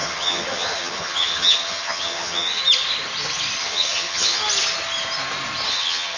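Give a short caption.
Birds calling: groups of sharp, high chirps.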